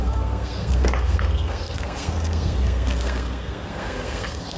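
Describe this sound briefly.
Close-up eating sounds of a person eating rice and mutton liver curry by hand: wet chewing, mouth smacks and sticky finger clicks as food is mixed and eaten.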